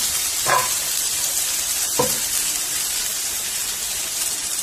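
Barberries sizzling in butter in a nonstick frying pan, with a wooden spatula knocking against the pan three times in the first two and a half seconds as they are stirred.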